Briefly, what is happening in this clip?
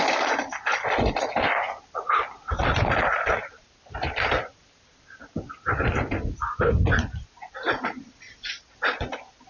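Mountain bike rattling and clattering as it is ridden over a dirt jump trail, its chain and parts jingling and its tyres scrubbing on dirt in irregular bursts, with brief lulls.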